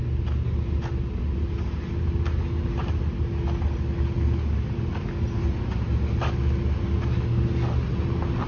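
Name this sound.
engine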